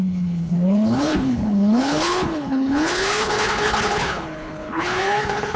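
Porsche 992 GT3's 4.0-litre flat-six with IPE headers and straight-piped exhaust, revved hard: the pitch swings up and down several times, holds high for about a second, drops, then climbs again near the end.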